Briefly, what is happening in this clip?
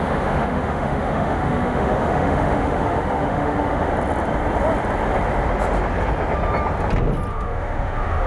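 Crawler bulldozer's diesel engine running steadily under load as it pushes dirt.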